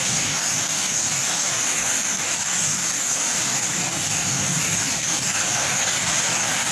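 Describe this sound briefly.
Heavy tropical-storm rain and rushing floodwater make a steady, loud hiss.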